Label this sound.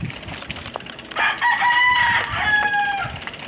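rooster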